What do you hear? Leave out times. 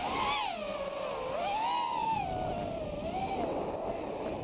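FPV racing quadcopter's brushless motors and propellers whining, recorded by the onboard camera, the pitch rising and falling constantly with the throttle over a rush of air.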